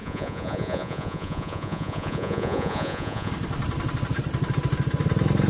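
A small engine running close by with a steady low pulse, growing louder toward the end and cutting off suddenly. Faint voices call out over it.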